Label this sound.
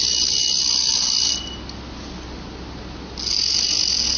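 clockwork motor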